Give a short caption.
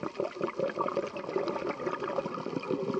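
Scuba diver breathing through a regulator underwater.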